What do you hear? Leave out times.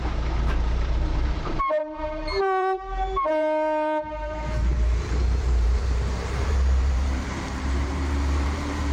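Diesel engine of a rail multi-purpose vehicle (MPV) running steadily.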